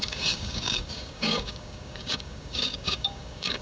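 Toy horse figurine being moved across a hard floor: several short, irregular scrapes and light taps, the loudest about one and a half seconds in.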